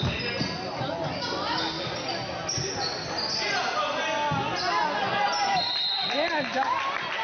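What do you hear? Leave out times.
Basketball game in a gymnasium: a ball bouncing on the hardwood court amid steady shouting and chatter from players and spectators, echoing in the large hall.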